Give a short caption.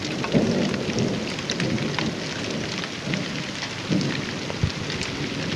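Thunderstorm: rain falling, with many single raindrops ticking sharply, while thunder rumbles in repeated rolling waves.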